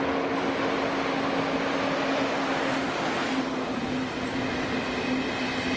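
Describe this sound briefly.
A train running along the track, a loud steady noise with low hum tones throughout.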